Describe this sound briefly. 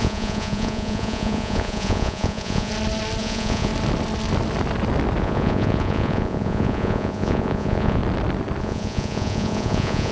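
DJI Phantom 2 quadcopter's electric motors and propellers, a steady buzzing hum from close by, with the pitch wavering up and down as the motor speed changes while it climbs and manoeuvres. Wind rushes over the microphone throughout.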